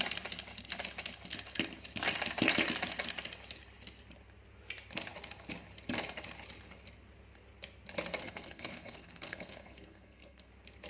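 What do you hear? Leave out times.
Homemade solenoid engine running in fits and starts.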